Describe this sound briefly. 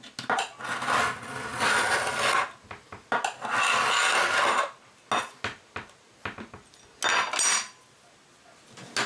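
Knife blade drawn repeatedly along a steel ruler, cutting through veg-tanned leather about 2 mm thick.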